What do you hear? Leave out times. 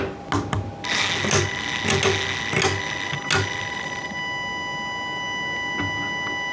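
Battery-powered Lego Technic gear train running, a steady whir with a thin whine from the many plastic gears meshing, mixed with many sharp clicks of plastic Lego parts being snapped into place by hand. The running whir cuts out briefly a couple of times and starts again.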